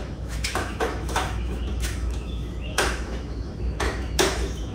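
Scattered light knocks and clicks, about seven of them at uneven intervals, the loudest about three seconds in and again near the end, over a low steady hum.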